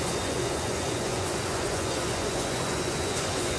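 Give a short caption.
Olive mill's olive-washing and conveying machinery running: a loud, continuous mechanical din with a constant hum.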